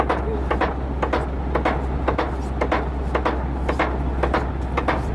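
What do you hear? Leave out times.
Railway rotary snowplow running slowly toward the listener.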